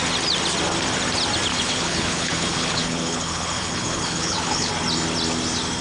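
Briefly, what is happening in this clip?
Outdoor birdsong: short, high chirps scattered through, over a steady high insect trill.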